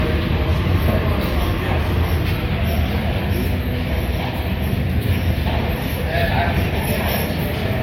Soundscapes > Urban
Ambient late night street sounds, New Orleans
Ambient sounds from a French Quarter street afterr dark, includes a mule-drawn carriage passing
ambient, City, field-recording, New-Orleans, Public, Street-sounds